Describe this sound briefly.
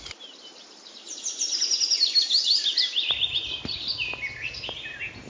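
Several birds singing and calling at once, a dense run of quick chirps and whistles that rise and fall, over an even background noise.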